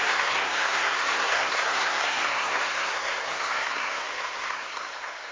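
Crowd applause, a dense steady clapping that fades out gradually over the last couple of seconds.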